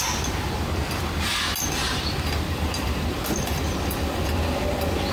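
Cats eating raw salmon from stainless steel bowls: scattered small clicks and clinks of teeth and food against the metal, over a low steady hum.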